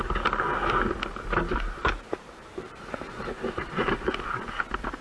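Wind buffeting the microphone with motorcycle noise while riding, then a quieter stretch of scattered clicks and rustling.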